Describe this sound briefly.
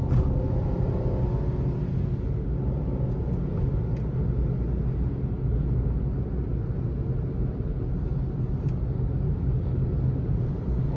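Suzuki Alto VXL AGS's 660 cc three-cylinder engine heard from inside the cabin, running under way with road noise.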